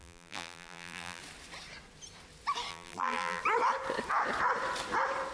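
German longhaired pointer puppies barking and yelping in a rapid run of high, pitched barks, starting about two and a half seconds in, several a second.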